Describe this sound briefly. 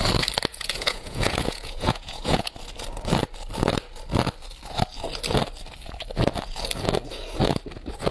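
Crushed ice being bitten and chewed close to the microphone.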